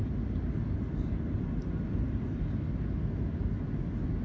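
Steady low rumble inside the cabin of a Boeing 737-700 on final approach with its flaps extended: its CFM56 engines and the airflow, heard from a seat over the wing.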